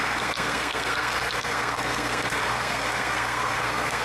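Knife blade scraping and picking at silicone sealant along the edge of a polycarbonate tank window, with a handful of small sharp clicks in the first half, over a steady background hiss.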